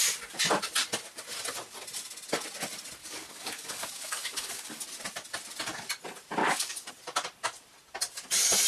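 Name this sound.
electric screwdriver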